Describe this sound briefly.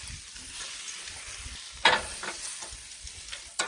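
Lamb chops sizzling on a charcoal kettle grill, with metal tongs clicking and scraping against the grate as the chops are turned.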